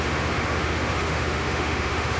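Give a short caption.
Tractor engine running steadily while it pulls and drives a Fahr KH 4 rotary hay tedder turning cut hay, heard close up from the tractor.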